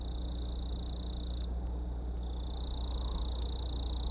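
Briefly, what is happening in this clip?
Night ambience.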